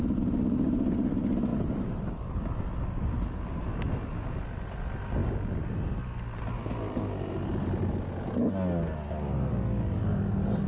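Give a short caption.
Dirt bike engine running under load while being ridden, its pitch rising and falling with the throttle.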